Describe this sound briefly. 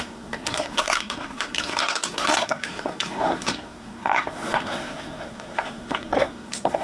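Stacks of Cards Against Humanity playing cards being handled and slid into a cardboard storage box: irregular clicks, taps and rustling as card edges knock against each other and the cardboard walls.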